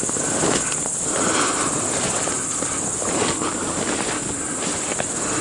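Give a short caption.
Steady high-pitched chirring of crickets in the summer vegetation.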